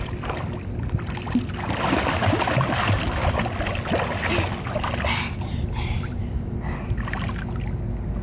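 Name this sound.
splashing water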